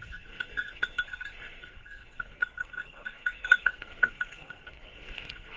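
Hunting dog's collar bell ringing in quick, uneven jingles as the dog moves through the brush searching for a fallen woodcock, with a few sharp clicks.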